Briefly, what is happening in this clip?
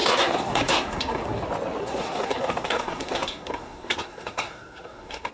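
Small test bogie on home-made straight-tread steel wheels rolling along light steel rails after a push: a metallic rolling rumble with scattered clicks and clacks.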